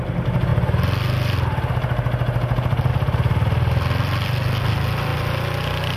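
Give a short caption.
Motorcycle engine running while the bike is ridden along the road, with steady road and wind noise.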